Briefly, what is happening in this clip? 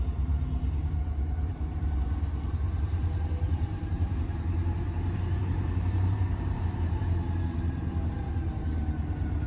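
Diesel-electric locomotive (CSX GP38-3) running with a steady, deep engine rumble as it moves slowly toward the platform, with faint high whines that slowly rise and fall above it.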